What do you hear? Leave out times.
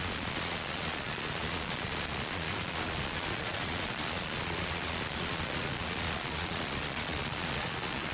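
Steady rush of water from a rocky stream and waterfall.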